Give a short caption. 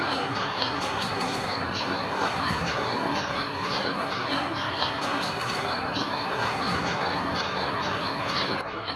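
Outdoor ambience of many small birds chirping over a steady background hiss.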